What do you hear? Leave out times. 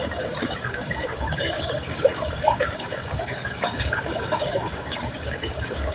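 Thin stream of water from a garden hose falling into a pond, splashing and trickling steadily.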